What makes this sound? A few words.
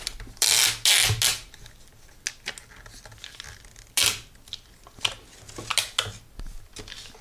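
packing tape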